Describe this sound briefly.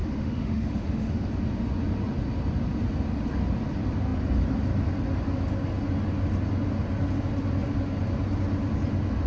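Cabin sound of an Airbus A350-900 taxiing, heard inside the cabin: its Rolls-Royce Trent XWB engines running at taxi power, a steady low drone with faint steady whining tones above it.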